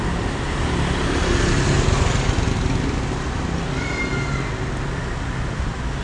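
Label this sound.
traffic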